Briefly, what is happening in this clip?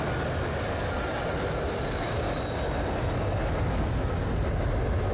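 British Airways Boeing 747-400's four Rolls-Royce RB211 jet engines running loud as the airliner moves along the runway.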